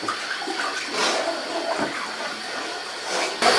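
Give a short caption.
Bathroom tap running into a sink, with irregular splashes as hands scrub in the water and bring it up to the face.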